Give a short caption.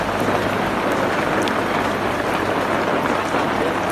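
Steady rushing background noise.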